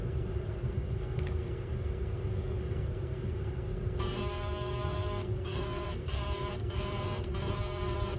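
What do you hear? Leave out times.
Homemade transformer voltage converter running under a lamp load: a steady electrical hum.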